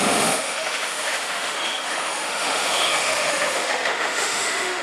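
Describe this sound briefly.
Bulldozer working on the beach.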